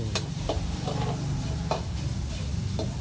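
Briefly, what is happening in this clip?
A long metal spatula scraping and clanking against a steel wok as pork stir-fries with chili and garlic, the oil sizzling steadily under a run of sharp, irregular clanks.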